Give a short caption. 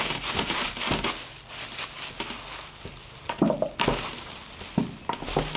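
Thin plastic food-prep gloves crinkling and rustling as hands knead and shape sticky-rice dough on metal trays.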